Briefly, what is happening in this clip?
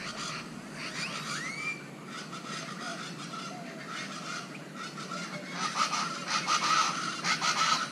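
Plain chachalacas calling.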